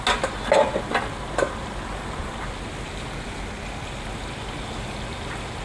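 A quick run of about five clacks and knocks from cooking utensils at the stove, the loudest about half a second in, followed by a low, steady hiss.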